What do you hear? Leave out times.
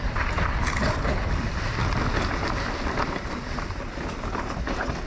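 Wind buffeting the camera microphone over the rumble of a mountain bike's tyres rolling on a dry, loose dirt trail, with scattered sharp rattles from the bike.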